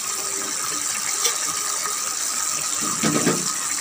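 Red chili-spice broth boiling in a wok: a steady, low bubbling hiss.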